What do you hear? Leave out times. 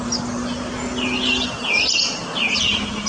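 Small songbirds chirping and twittering almost without pause, many short high calls overlapping, over a faint low hum.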